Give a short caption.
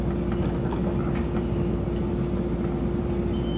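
Steady low hum with one faint held tone, over which come faint light clicks from plastic wire nuts being twisted onto electrical wire ends.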